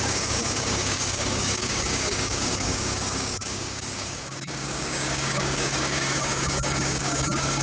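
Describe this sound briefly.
Steam locomotive venting steam.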